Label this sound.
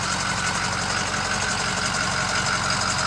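diesel engine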